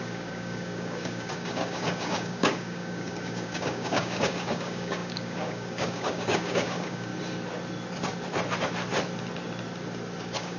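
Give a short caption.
Kitchen knife scoring eggplant flesh against a cutting board.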